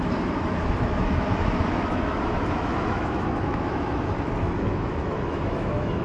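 Steady outdoor background noise with a strong, unsteady low rumble.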